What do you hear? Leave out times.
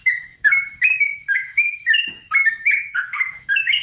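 Yellow-vented bulbul (trucukan) singing.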